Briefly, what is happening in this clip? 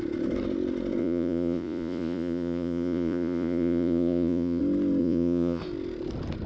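Dirt bike engine running as the bike is ridden over rough trail ground.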